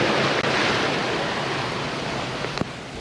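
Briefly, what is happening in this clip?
Sea water rushing and splashing in the wake of a sailing yacht under way at about six knots, with wind buffeting the microphone.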